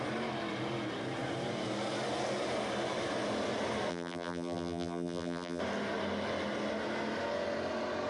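A field of dirt late model race cars racing around a dirt oval. Their V8 engines make a loud, steady drone of several overlapping engine notes.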